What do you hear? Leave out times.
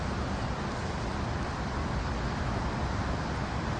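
Steady low rumble of road traffic mixed with wind on the microphone.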